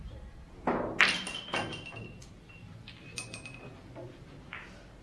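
Billiard balls in a game of keglebillard. A dull knock about a second in is followed by a quick run of sharp, ringing clicks as the balls collide, then a few more clicks a couple of seconds later.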